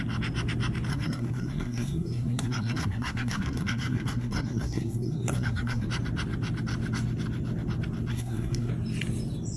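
Plastic scratcher tool scraping the coating off a paper scratch-off lottery ticket in quick, repeated strokes.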